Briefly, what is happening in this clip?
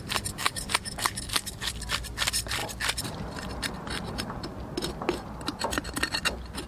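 Cleaver blade scraping the scales off a large whole fish on a wooden chopping block.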